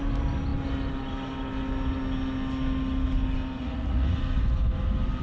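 Electric radio-controlled model airplane flying overhead, its motor and propeller making a steady drone that fades near the end, over a low rumbling noise.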